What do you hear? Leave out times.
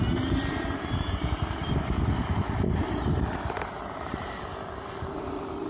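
Engine of a Stinger-90 radio-controlled model airplane, a thin steady buzz that shifts slightly in pitch as the plane flies around the sky.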